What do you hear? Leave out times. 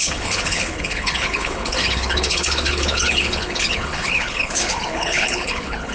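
A pair of show budgerigars chattering, with many short sharp chirps and squawks.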